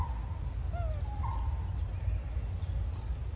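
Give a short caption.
Scattered short chirping animal calls, some pitched low and sliding up, a few higher and thinner, over a steady low rumble, with a couple of faint clicks.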